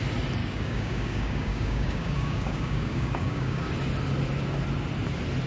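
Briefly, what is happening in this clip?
Steady city road traffic: a continuous low rumble of passing vehicles.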